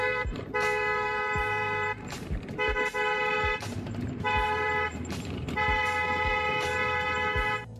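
Pair of Roots windtone electric horns on a Bajaj Chetak scooter, sounding a loud two-note chord in five blasts: a short toot, then longer ones, the last held about two seconds. A steady low engine hum runs underneath.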